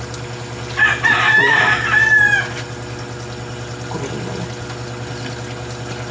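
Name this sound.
rooster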